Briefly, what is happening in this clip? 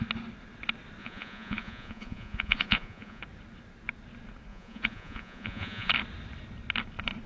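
Irregular clicks and taps from the camera and parasail harness hardware, over a light rush of wind on the microphone and a faint steady hum.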